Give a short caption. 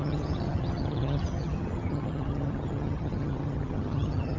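City park ambience: a steady low rumble of distant traffic with small birds chirping on and off throughout.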